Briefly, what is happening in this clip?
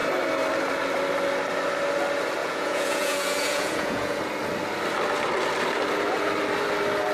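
Tigercat LH855D tracked harvester running steadily under load, its engine and hydraulics holding a drone with shifting pitch, while the Ponsse H8 HD harvester head feeds and saws spruce stems.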